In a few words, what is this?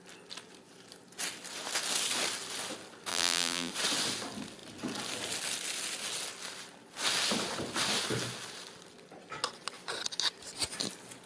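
paper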